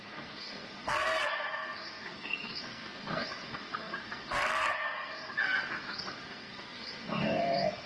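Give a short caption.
Barking deer (red muntjac) calling.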